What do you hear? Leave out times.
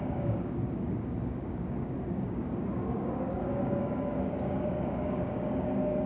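Sydney Trains Waratah A set running, heard inside the carriage: the whine of its Hitachi IGBT-VVVF traction inverter and motors over a steady rumble of wheels on rail.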